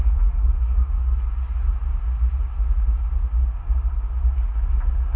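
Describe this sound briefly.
A moving vehicle carrying the camera: a steady, heavy low rumble with a hiss over it, the kind of noise wind and road make on the microphone.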